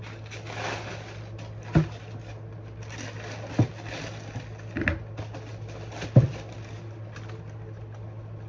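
Tissue paper rustling and four sharp knocks as sneakers are handled and lifted out of their cardboard box, the last knock the loudest, over a steady low hum.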